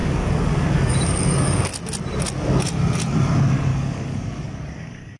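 Engine of a jet-ski-bodied road vehicle running steadily as it drives along the street, with a few sharp clicks about one and a half to two and a half seconds in; the sound fades out near the end.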